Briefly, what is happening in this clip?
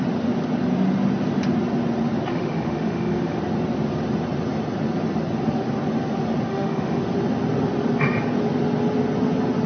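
Running noise inside a moving vehicle's cabin: a steady engine and tyre hum.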